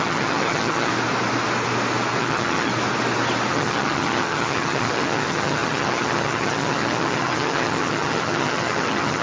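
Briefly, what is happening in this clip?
Water splashing and cascading over rocks in a landscaped artificial stream, a steady loud rushing.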